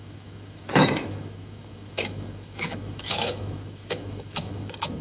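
A hand tool scraping and smoothing rammed moulding sand in a sand-casting mould box as loose sand is cleared from around the pattern: about seven short scrapes, the first and loudest about a second in.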